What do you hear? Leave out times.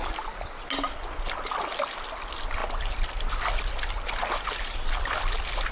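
Shallow river water splashing and trickling, irregularly, as a person wades barefoot through it and stirs and scoops it with her hands.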